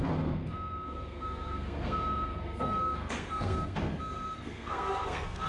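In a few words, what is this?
backup alarm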